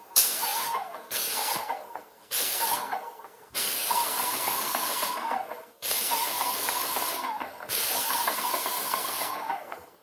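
Ultrabest Bheem airless paint sprayer's electric motor and pump running in bursts, set to return: three short bursts, then three longer runs of about two seconds each. Each burst rises to a steady whine, holds, and drops away, over a hiss.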